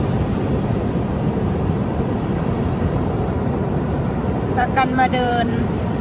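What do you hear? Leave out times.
Continuous roar of ocean surf breaking on a sandy beach, the sea running high: a steady rushing noise with no breaks.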